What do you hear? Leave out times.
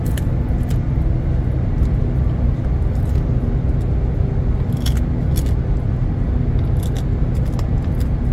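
Dog chewing a hard dried treat.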